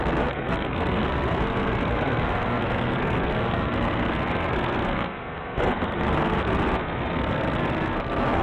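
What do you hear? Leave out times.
Loud steady rushing noise from the small FPV wing's onboard audio in flight: wind over the airframe mixed with its electric motor.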